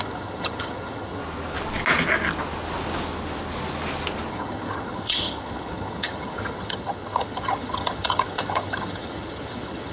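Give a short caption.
Small handling sounds of a pen and a glass ink bottle on a desk.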